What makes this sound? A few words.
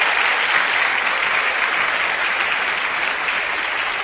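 audience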